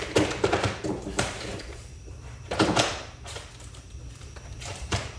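Clicks, knocks and rattles of tools and small parts being handled on a workbench, busiest in the first second and a half, with a brief scrape just under three seconds in and another knock a little after five seconds.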